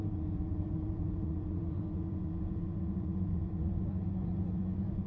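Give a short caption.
Diesel engine of a 1966 MAN railbus running steadily, its note slowly rising.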